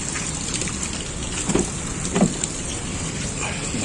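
Steady hiss of light rain, with two short soft knocks about one and a half seconds in.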